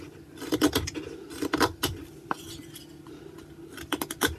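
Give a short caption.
Whittling knife slicing and paring white pine: a run of short, irregular cuts and scrapes as shavings come off the wood.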